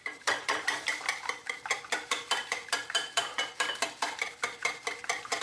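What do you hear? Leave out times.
Wire whisk beating raw eggs in a bowl.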